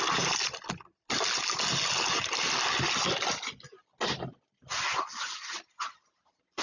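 Trading card pack wrappers crinkling and tearing close to the microphone as packs are opened. The crinkling is loud and continuous at first, breaks off briefly about a second in, then comes in short irregular bursts of rustling.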